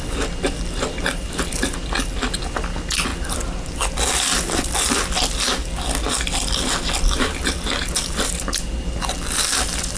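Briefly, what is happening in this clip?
Close-miked biting and chewing of a crisp breaded, deep-fried stick: repeated crunching crackles as the crust breaks, with wet chewing between bites.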